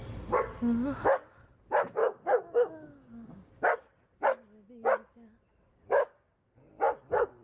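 A dog barking repeatedly, about a dozen short sharp barks at uneven spacing, some in quick pairs and threes.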